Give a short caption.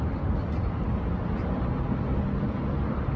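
Steady rushing of a rain-swollen stream running high and muddy, a dense even water noise weighted to the low end.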